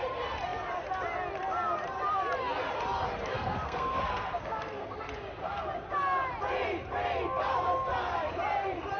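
A dense crowd of protesters, many raised voices shouting and talking over one another at a steady loud level.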